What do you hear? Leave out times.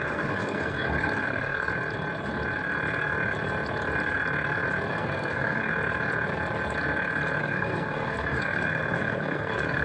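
Coconut oil press machine running steadily, a continuous mechanical whine with a gently swelling tone, as pressed oil runs out of its spout.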